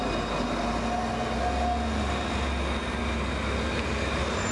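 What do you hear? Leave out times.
An Alstom Citadis low-floor tram running past on curved street track: a low rumble of wheels and running gear with high, steady wheel-squeal tones.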